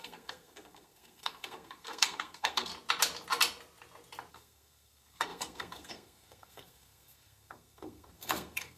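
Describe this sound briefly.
Small steel drum-brake parts clicking and clinking in short clusters as the threaded shoe adjuster is handled and fitted between the lower ends of the brake shoes.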